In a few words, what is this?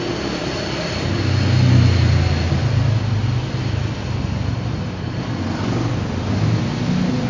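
vehicle engine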